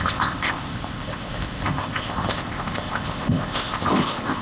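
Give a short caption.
Coconut-milk chicken curry simmering in a steel wok, with small irregular bubbling pops over a low steady background.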